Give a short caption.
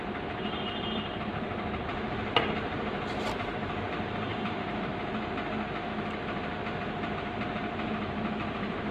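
A steady mechanical hum, like a motor running.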